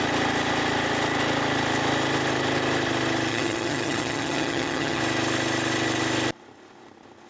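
Polaris Sportsman 500 ATV's single-cylinder four-stroke engine idling steadily and running hot, its coolant temperature gauge pinned past 260°F on waterless coolant. The sound cuts off abruptly near the end.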